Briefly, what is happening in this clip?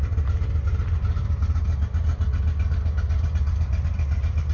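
A 1969 Chevrolet Camaro's engine running, with a deep low rumble.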